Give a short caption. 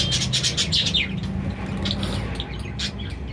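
A flock of budgerigars chattering and chirping.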